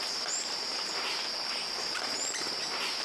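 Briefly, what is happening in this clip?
Insects droning steadily at one high pitch.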